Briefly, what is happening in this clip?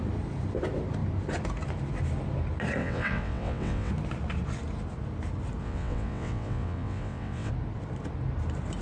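A round watch box and its packing inserts being handled and taken apart, with light rustling and small clicks.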